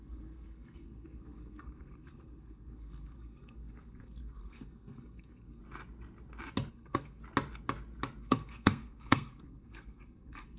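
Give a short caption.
Close-up chewing of food, with scattered sharp clicks of metal chopsticks and a spoon against the dishes.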